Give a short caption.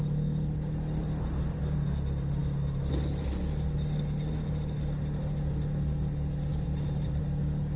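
Polaris RZR XP1000 side-by-side's twin-cylinder engine running steadily while under way at low speed.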